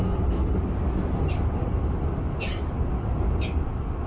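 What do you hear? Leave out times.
Metro train running, heard from inside the passenger car.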